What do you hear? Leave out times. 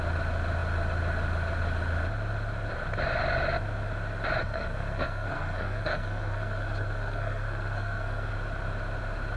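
Boat engine idling steadily.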